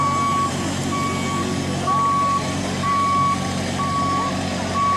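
Street litter-vacuum vehicle's warning beeper sounding a steady high beep about once a second, each beep about half a second long, over the machine's steady low running hum.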